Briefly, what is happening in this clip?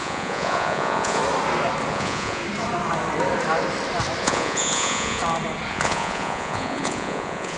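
Chatter of many voices in a sports hall, with scattered sharp knocks and the pock of badminton rackets hitting a shuttlecock during wheelchair badminton play.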